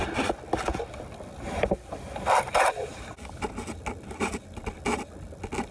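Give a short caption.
Irregular knocks, bumps and scrapes of gear being handled aboard a small fibreglass boat, over a steady low background noise.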